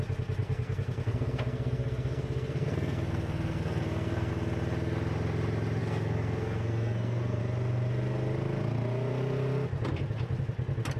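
Polaris RZR side-by-side's engine running steadily, with a couple of sharp knocks near the end.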